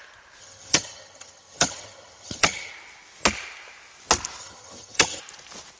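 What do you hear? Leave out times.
An axe hammering wooden wedges into a log to split it lengthwise.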